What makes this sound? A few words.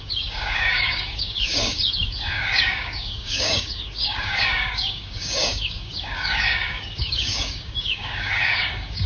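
bird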